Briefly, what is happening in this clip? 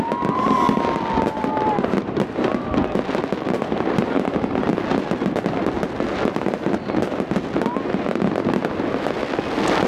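Large aerial fireworks display: a continuous, dense barrage of overlapping bangs and crackles with no pause, a few single booms standing out louder than the rest.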